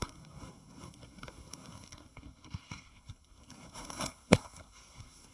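A plastic DVD case being handled: soft rustling with a few sharp plastic clicks, the loudest about four seconds in.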